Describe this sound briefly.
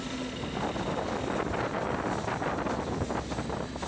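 Irish Rail train hauled by locomotive 217 running on the rails, heard from a carriage window.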